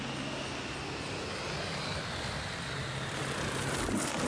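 Rushing air from a swooping parachute canopy coming in to land, with a faint whistle slowly rising in pitch, then a sudden loud whoosh about four seconds in as it sweeps past and touches down on the grass. A short click sounds just after the start.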